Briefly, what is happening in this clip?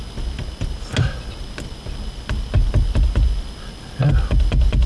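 A phone being handled in a plastic car-vent phone holder: scattered small clicks.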